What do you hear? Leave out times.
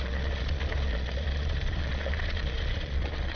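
Gravel bike tyres rolling over gravel: a steady crackle of stones under the tyres over a low rumble.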